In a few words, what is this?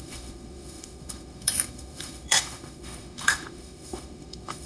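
spoon and bowl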